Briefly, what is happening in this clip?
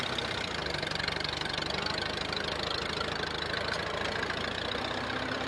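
Vintage steel-wheeled tractor's engine running steadily while it pulls a plough through a field.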